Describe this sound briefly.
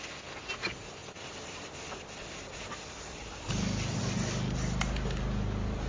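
Aerosol spray-paint cans hissing through a series of spray passes. An angle grinder on sheet metal.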